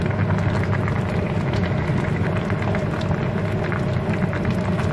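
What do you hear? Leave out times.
A pot of kimchi stew boiling on an induction cooktop: a steady bubbling hiss full of small pops.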